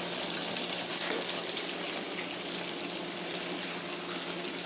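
Breaded eggplant slices shallow-frying in a pan of oil: a steady sizzle with fine crackling.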